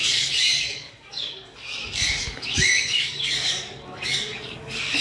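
A flock of cockatiels in an aviary giving repeated harsh squawks, several birds overlapping in bursts about every second.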